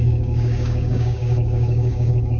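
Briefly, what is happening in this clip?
An engine running steadily with an even low drone.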